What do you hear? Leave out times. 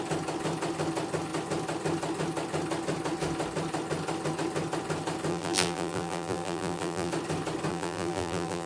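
CNY portable computerized embroidery machine stitching a design: a fast, steady run of needle strokes over a constant motor hum.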